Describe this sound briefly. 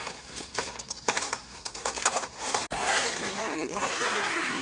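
Night insects chirping steadily.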